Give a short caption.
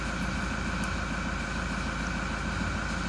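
Steady mechanical hum with a low rumble and a thin high whine on top, unchanging.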